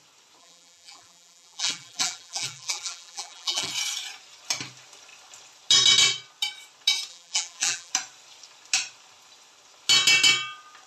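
Metal spoon stirring chopped onions sautéing in a stainless steel pot, scraping and clinking against the pot in a run of short strokes starting about one and a half seconds in, with a louder flurry near the middle and another near the end.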